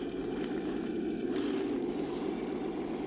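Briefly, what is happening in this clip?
Henglong RC M41 Walker Bulldog tank driving over rocky dirt.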